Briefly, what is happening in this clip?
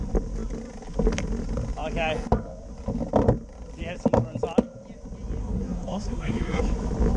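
Wind rumbling on the microphone, with faint voices talking at a distance and a steady high hiss.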